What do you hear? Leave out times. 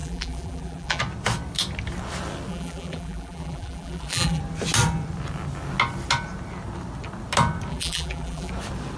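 Click-type torque wrench clicking as each Tesla Model 3 lug nut reaches the set torque of 129 lb-ft (175 Nm); each click means that nut is fully tightened.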